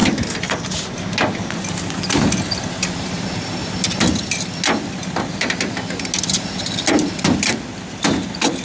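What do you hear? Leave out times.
About a dozen irregular, sharp knocks and thumps: a chinook salmon in a landing net on the floor of a metal drift boat being clubbed with a wooden fish bat, the net and fish knocking against the hull.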